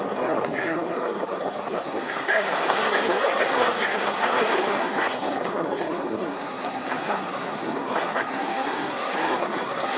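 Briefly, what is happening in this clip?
Harbour water rushing and splashing along the hull of a moving sightseeing ship, with wind buffeting the microphone and passengers' voices faintly in the background.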